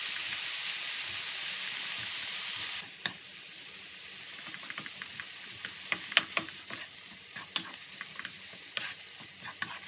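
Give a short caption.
Ground beef sizzling in a nonstick frying pan as a wooden spatula stirs and breaks it up, with frequent short scrapes and taps of the spatula on the pan.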